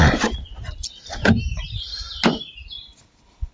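Water sloshing in a plastic gallon milk jug as it is shaken to mix in copper sulfate, stopping under half a second in. A few sharp knocks follow as the jug is handled and set down.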